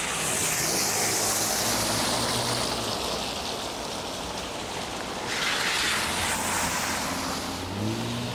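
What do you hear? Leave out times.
Cars passing on a wet road, their tyres hissing as they swell up and fade.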